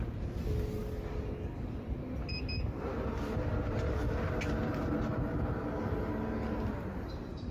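Aftermarket power back door on a Toyota Fortuner closing: a quick double warning beep, then the electric drive motor whining steadily for about four seconds as the tailgate swings down, and a sharp knock near the end as it latches shut.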